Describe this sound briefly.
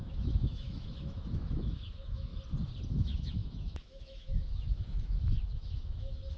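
Wind buffeting the microphone in uneven gusts, with birds calling.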